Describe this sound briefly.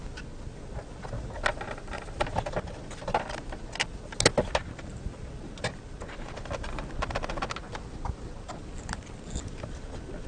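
Scattered light clicks and small metallic rattles of a screwdriver and hands working in a steel PC case, tightening the motherboard screws.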